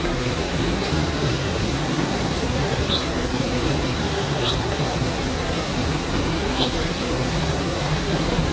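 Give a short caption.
Mountain stream rushing steadily over rocks.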